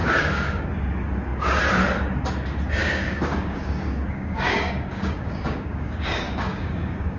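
A woman breathing hard through a set of kettlebell side lunges, with a short, forceful exhale about every second and a half, in time with her reps. A faint steady low hum runs underneath.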